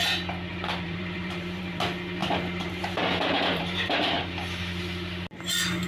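Flat metal spatula scraping and clinking against an iron dosa griddle as a sweet poli is pressed and lifted off. It comes as a series of short scrapes and taps, the longest and loudest scraping about three seconds in.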